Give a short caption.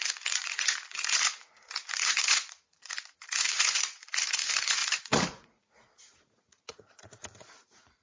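Square-1 speedcube being turned fast by hand: two long bursts of rapid plastic clacking and scraping as its layers are twisted and sliced, with softer scattered clicks between them.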